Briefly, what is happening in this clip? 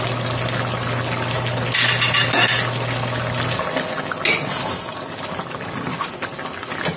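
A metal spoon stirring onions into a pan of beef and vegetables.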